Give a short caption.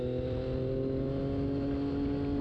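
Triumph Daytona 675R's 675 cc inline three-cylinder engine, fitted with a Yoshimura Alpha full exhaust, running under way in traffic. Its pitch holds or climbs gently and breaks off briefly several times as gears change.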